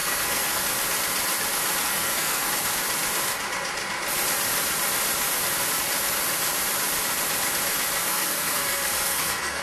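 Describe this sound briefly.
Sprayer on a pole-extension gun spraying the ceiling.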